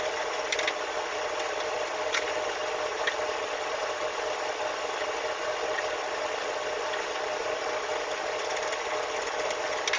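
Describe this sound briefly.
Metal scraper scraping and knocking on the burner of a commercial wok range, loosening grime that has been soaked soft, with short scrapes and clicks now and then. Under it runs a steady mechanical whir with a constant hum.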